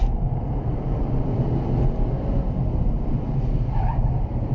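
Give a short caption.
Interior sound of a Mercedes-Benz CLA250 under way: its turbocharged four-cylinder engine running with tyre and road noise, a steady low rumble heard inside the cabin.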